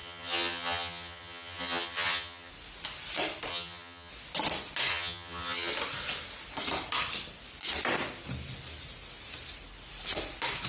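Tarot cards dealt one at a time from the deck and laid down on a tabletop: a string of short, sharp card snaps and taps, roughly one a second, irregularly spaced.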